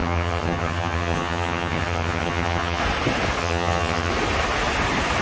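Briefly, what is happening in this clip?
Wind rushing and buffeting the microphone through the open window of a moving taxi, over steady road and engine noise.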